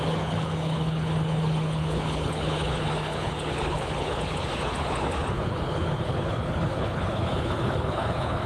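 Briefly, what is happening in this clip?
Jet engines of a taxiing Boeing 737 airliner running steadily.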